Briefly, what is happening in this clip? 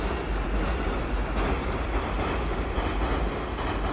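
Electric commuter train crossing a railway bridge: a steady rumble of wheels on the track with rail-joint clacks.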